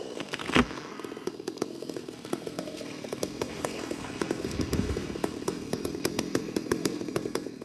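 Chainsaw dropping off the throttle to idle, then a sharp crack about a second in followed by a long run of snapping and cracking wood as the tree goes over, with a deep thud about five seconds in. The saw keeps idling underneath, and the sound cuts off suddenly at the end.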